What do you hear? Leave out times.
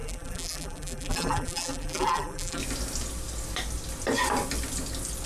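A metal ladle scrapes and scoops fried shiitake mushrooms out of a non-stick wok in a series of irregular scrapes and clinks.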